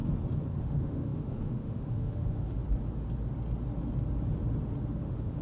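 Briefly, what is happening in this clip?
Car driving along a road: steady engine hum and tyre and road noise.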